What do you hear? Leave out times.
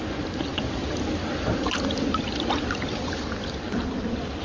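Canoe being paddled quietly through still water: soft paddle strokes and drips, with a few faint clicks and light knocks.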